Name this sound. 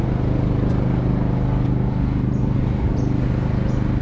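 vehicle engine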